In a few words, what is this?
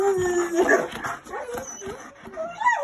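dog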